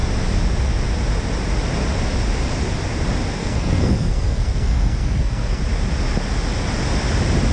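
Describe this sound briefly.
Wind buffeting the microphone over the rush of breaking surf in heavy, storm-driven swell: a loud, steady noise with no pauses.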